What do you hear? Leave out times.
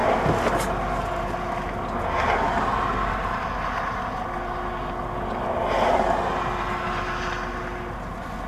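Camper van's engine idling, heard from inside the cab.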